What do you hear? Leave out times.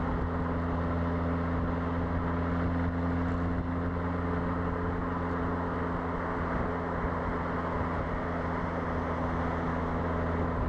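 Fiat Abarth 595's 1.4-litre turbocharged four-cylinder exhaust at motorway speed, heard from beside the tailpipe: a loud, steady drone.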